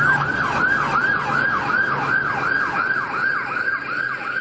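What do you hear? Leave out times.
Ambulance siren sounding a fast yelp.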